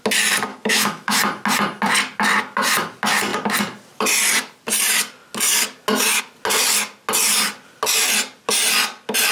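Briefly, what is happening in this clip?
Hand scraper drawn along a solid teak table leg in short repeated strokes, scraping off the old finish.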